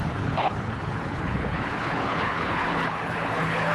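Street traffic noise, with a steady low vehicle engine hum coming in about two and a half seconds in.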